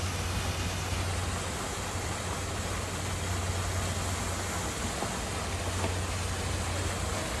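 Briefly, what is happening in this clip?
A boat engine idling with a steady low hum, under a constant hiss of rushing water.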